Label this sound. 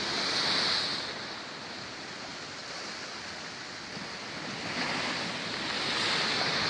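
sea waves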